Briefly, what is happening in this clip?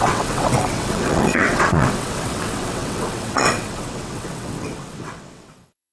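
Forks and cutlery clinking and scraping on china plates as people eat at a table.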